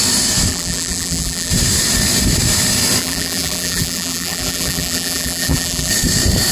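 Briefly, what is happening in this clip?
Handheld 2 kW fiber laser cleaning head ablating rust off a 5 mm carbon steel plate: a steady high hiss with irregular low crackles.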